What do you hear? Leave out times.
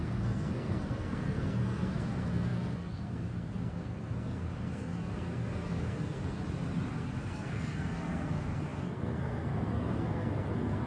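Road traffic: vehicle engines and tyres running past in a steady stream.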